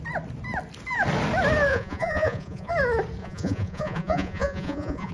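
Rhodesian Ridgeback puppies whining, a string of short, high cries that fall in pitch, about two a second. The cries grow fainter after about three seconds.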